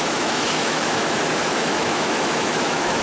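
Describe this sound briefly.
Steady rushing, churning water in a stainless-steel fish-washing tank, the wash agitated into froth to tumble and thaw frozen fish, with machine noise from the line mixed in.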